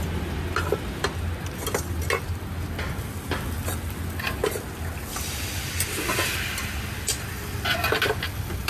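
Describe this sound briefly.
Metal utensils clicking and scraping against small steel woks as batter for thin coconut crepes is swirled and cooked over charcoal, with faint sizzling and several short scrapes. A steady low hum runs underneath.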